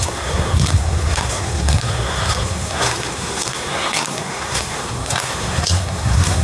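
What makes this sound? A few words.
footsteps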